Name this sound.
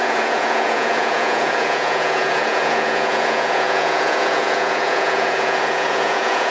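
aircraft engine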